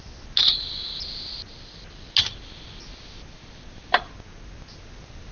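Three separate faint clicks, a little under two seconds apart, over near silence.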